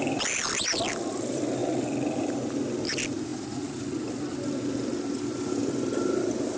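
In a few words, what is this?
road traffic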